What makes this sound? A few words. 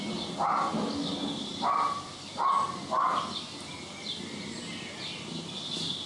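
animal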